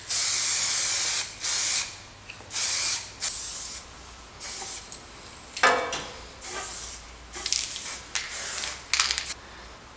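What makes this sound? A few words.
spray can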